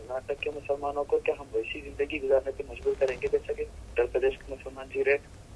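Speech only: a phone-in caller talking over a telephone line, the voice thin and quieter than the studio microphone.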